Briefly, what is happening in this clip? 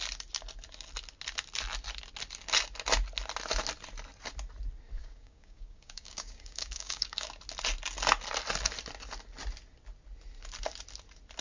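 Trading-card packs being torn open and their wrappers crinkled by hand, in irregular bursts of tearing and crackling with short quiet gaps between.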